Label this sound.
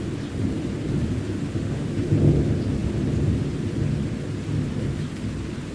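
thunder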